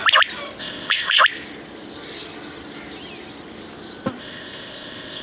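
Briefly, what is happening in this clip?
Common quail calling from its cage.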